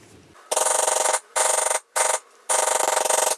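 Rapid, even tapping of a lightweight maul on a Barry King steep-edge beveler, walking the tool along the cut lines of tooling leather to bevel them. The taps come in four quick runs with short pauses between them, starting about half a second in.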